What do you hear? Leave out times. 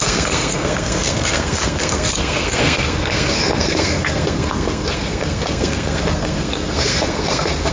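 Close-miked chewing of crispy fries dipped in mayonnaise, with many small, sharp crunches.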